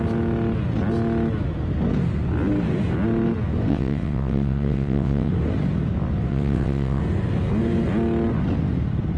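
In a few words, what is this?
motorcycle engine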